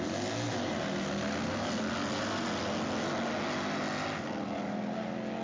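Two V-twin drag-racing motorcycles launching hard off the line and running flat out down the strip. Their loud engine noise drops away after about four and a half seconds, leaving a steady engine idle.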